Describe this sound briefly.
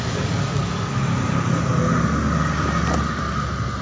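Steady mechanical drone with a constant thin whine through it, like a running engine or machine, and a couple of faint clicks.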